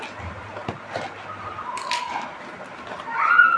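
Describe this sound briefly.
A long cardboard parcel being cut and torn open by hand: clicks and crackles of scissors, cardboard and packing tape, with a couple of short rips. Several short high squeaks sound over it.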